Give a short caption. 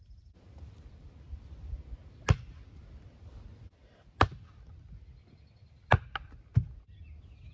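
A Cold Steel Frontier Hawk tomahawk chopping into a wooden log.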